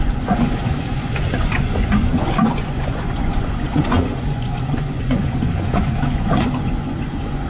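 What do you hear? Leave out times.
Wind and water noise on a boat drifting at sea, under a steady low hum.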